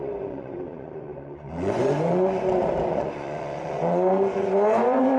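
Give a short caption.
Toyota MK5 Supra's B58 3.0-litre turbocharged straight-six revved repeatedly while standing, through a catless-downpipe Fi Exhaust valvetronic system. About six blips climb sharply and fall back to idle, with the exhaust valves closed for the first revs and open for the later ones. The burble function is off, so there is no overrun popping.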